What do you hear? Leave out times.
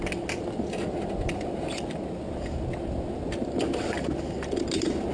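Metal zipline gear, a trolley and carabiners, clinking and clicking as it is handled and clipped onto the cable: a few sharp metallic clicks.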